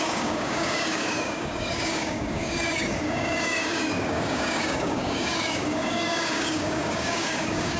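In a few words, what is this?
train horn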